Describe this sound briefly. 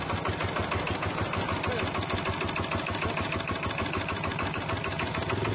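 Single-cylinder horizontal diesel engine of a Chinese farm truck idling, with a rapid, even knocking beat. Its large flywheel drives V-belts and pulleys.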